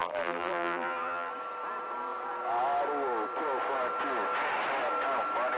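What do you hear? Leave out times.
CB radio receiver audio on channel 28: faint, garbled voices of distant stations coming in on skip. Steady heterodyne whistles run through them, the carriers of more than one station beating against each other.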